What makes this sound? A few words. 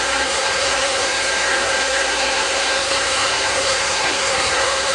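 heat gun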